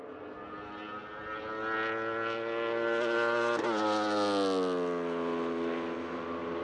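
Wolf GB08 Thunder race car with its 1,000 cc Aprilia RSV4 V4 superbike engine passing at speed on the straight: the engine note climbs in pitch and loudness as it approaches, then drops away in pitch as it goes by about halfway through.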